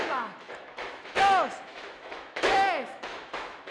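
Flamenco shoes stamping on a wooden floor in a zapateado: heavy stamps in an even rhythm, about one every 1.3 seconds, each landing together with a called-out count.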